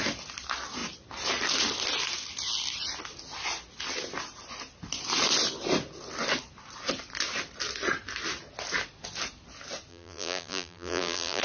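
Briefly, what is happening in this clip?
Hands squeezing and kneading a large lump of slime packed with foam beads (floam), giving a dense, irregular run of crunchy crackles.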